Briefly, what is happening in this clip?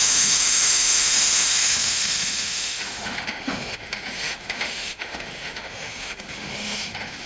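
Steam hissing loudly from a 1908 Orenstein & Koppel 0-4-0 steam locomotive, escaping low at the front near the cylinders.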